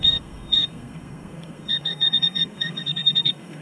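Handheld metal-detecting pinpointer beeping in the dirt of a freshly dug hole. It gives two separate beeps, then a rapid run of about a dozen beeps at the same pitch as it closes on the target, a small piece of melted lead.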